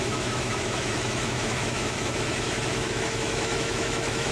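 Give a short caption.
Beko WDC7523002W washer-dryer in its final spin, the drum turning at high speed with a steady loud rushing rumble. A faint motor whine slowly rises in pitch as it goes.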